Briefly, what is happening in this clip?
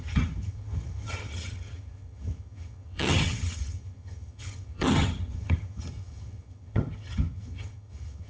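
Hard knocks on engineered wood flooring.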